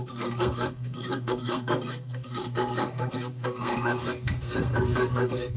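Cheap mid-2000s ceiling fan running on low speed: a steady motor hum under a rapid run of clicks and ticks. It is a noisy, worn fan, which the owner puts down to nearly two decades of use with little maintenance.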